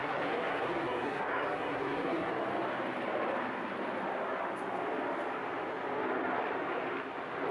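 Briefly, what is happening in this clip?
Three helicopters flying over together: a steady drone of rotors and engines.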